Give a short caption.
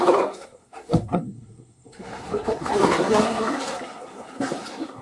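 A person sliding off a boat deck into river water: two short splashes or knocks.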